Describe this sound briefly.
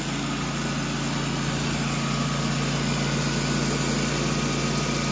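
Wood-Mizer LT15 Wide band sawmill running steadily, its band blade cutting lengthwise through a cypress cant.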